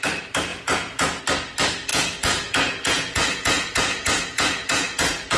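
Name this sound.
hammer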